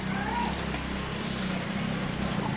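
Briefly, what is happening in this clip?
Rural outdoor ambience: a steady high-pitched insect drone, a few short bird chirps and a low murmur.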